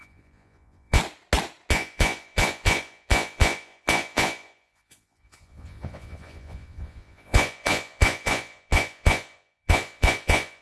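Shot-timer start beep, then a rapid string of about eleven handgun shots. After a gap of about three seconds, about nine more shots follow.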